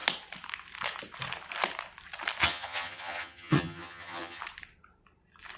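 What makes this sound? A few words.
plastic wrapping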